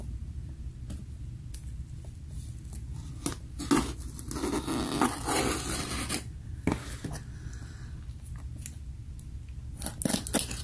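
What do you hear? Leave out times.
Packing tape on a cardboard box being slit and torn open with a pointed metal tool: scattered scrapes, clicks and taps.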